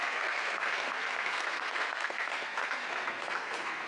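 Audience applauding, the clapping thinning out and fading toward the end.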